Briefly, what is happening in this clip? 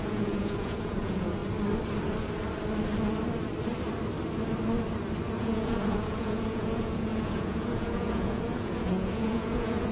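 Honeybees buzzing at a hive entrance: the steady, continuous hum of many bees flying in and out, with a low and a higher tone held without a break.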